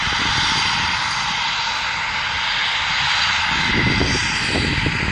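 Eurofighter Typhoon fighter jets' twin EJ200 turbofan engines running with a steady jet hiss. A deeper low rumble swells in about three and a half seconds in.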